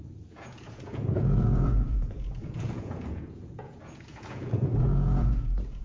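An experimental percussion instrument being played: a low, rumbling groan that swells up and dies away twice, about three and a half seconds apart, with a faint high ring riding on each swell.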